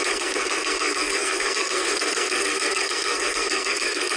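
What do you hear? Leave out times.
Film projector clatter: a steady mechanical rattle of fast, even clicking, thin and tinny with no bass.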